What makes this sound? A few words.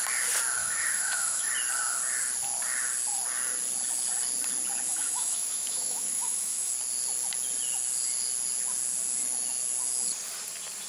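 insects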